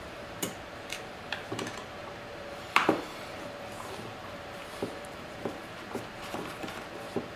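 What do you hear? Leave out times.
Screwdriver turning out the small screws at the rear of an inverter's finned metal case, with scattered metal clicks and clinks as the tool meets the screw heads and the screws are set down on the desk. A faint steady hum runs underneath.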